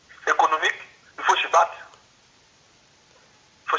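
Speech only: a voice over a telephone line, thin and lacking low tones, says two short phrases in the first two seconds, then falls quiet.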